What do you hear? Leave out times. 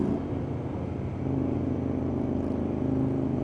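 Motorcycle with no baffles in its exhaust, revving hard as it pulls away and accelerates through the gears. Its pitch climbs and drops back with each shift, over steady engine and road noise.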